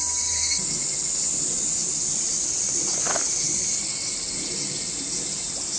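Steady, high-pitched chorus of summer insects buzzing; its pitch steps up slightly about four seconds in.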